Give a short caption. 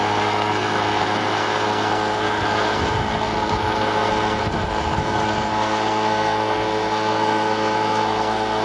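Motorboat engine running steadily with a constant droning note.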